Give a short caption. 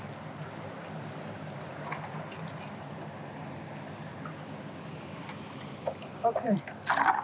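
River water running steadily past a rocky bank.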